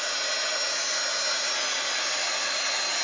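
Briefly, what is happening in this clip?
Handheld hot-air tool running steadily with a faint high whine, blowing wet alcohol ink to push it around and blend it.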